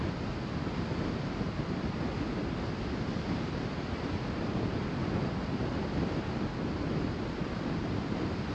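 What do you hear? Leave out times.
Steady road noise from a vehicle driving at speed on concrete pavement: tyre noise mixed with wind rushing over the microphone.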